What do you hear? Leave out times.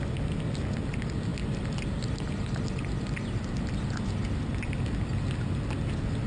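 Domestic cat chewing a shrew: a steady run of small, irregular clicks and crunches as its teeth work through the carcass.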